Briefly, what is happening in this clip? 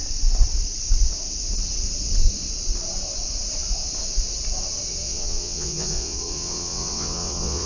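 Steady, high, shrill chorus of summer insects, over an uneven low rumble with a few thumps.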